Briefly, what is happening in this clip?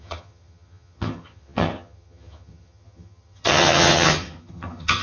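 Cordless impact wrench hammering in several bursts.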